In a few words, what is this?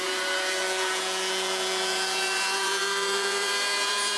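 rotary tool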